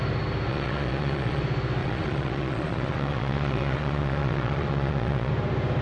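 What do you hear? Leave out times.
Several diesel locomotives working hard up a steep grade, their engines running as a steady low drone under heavy load.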